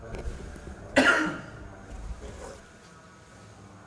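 A single loud, short cough from a man about a second in.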